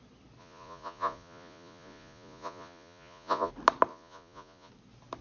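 Buttons on a RigExpert AA-30 antenna analyzer clicking as a frequency is keyed in: scattered single clicks, then a quick run of several about three and a half seconds in.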